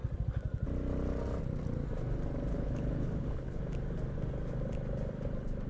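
Motorcycle engine running while riding, with wind noise on the microphone. The engine's sound changes about a second in, then runs steadily.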